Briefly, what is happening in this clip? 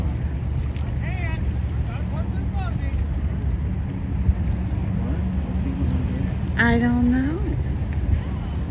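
Steady low engine rumble of a pickup truck pulling a bass boat on its trailer up a boat ramp.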